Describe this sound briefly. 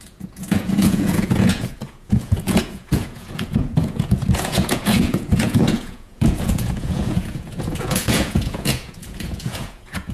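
Cardboard chainsaw packaging being opened and handled on a wooden workbench: flaps and inserts rustle, scrape and knock in irregular bursts, with sharp clicks and a few short pauses.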